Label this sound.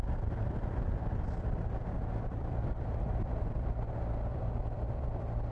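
motorcycle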